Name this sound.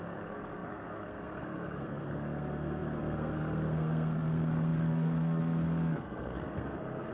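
motorcycle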